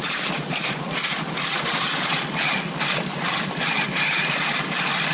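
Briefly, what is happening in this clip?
Spinning reel being cranked steadily, retrieving the line and a wobbler lure.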